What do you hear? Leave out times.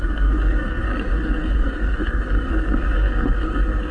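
Mountain bike ridden over a dirt trail, heard through a moving camera's microphone: steady wind rumble and tyre-and-frame rattle, with occasional sharp knocks as the bike hits bumps.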